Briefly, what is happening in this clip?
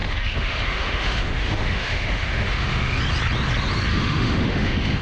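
Onboard sound of a Losi Promoto MX, a 1/4-scale electric RC motocross bike, riding over dirt and dry grass: steady wind rumble on the camera's microphone with the brushless motor's whine rising and falling as the throttle changes.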